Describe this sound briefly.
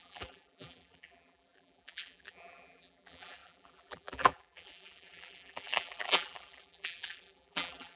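Packaging being torn open and crinkled by hand in an irregular series of rustles, rips and handling clicks.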